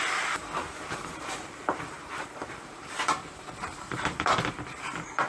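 Metal spoon scraping and clinking against a pan while ground coconut masala paste is stirred and fried in hot oil, with a short sizzle at the start. The scrapes and knocks come irregularly, the loudest about four and a half seconds in.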